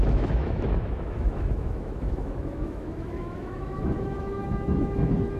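A sudden thunderclap opening into rolling thunder over steady heavy rain. About two and a half seconds in, a layered tone slides up and then holds steady over the storm.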